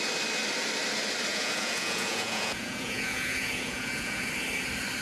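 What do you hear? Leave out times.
Greenworks 24V cordless axial leaf blower running steadily, a rush of air with a high whine.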